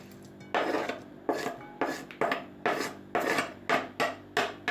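Metal spoon scraping chopped tomato and onion off a cutting board into a pan: a run of short scrapes and taps, about two to three a second, starting just under a second in.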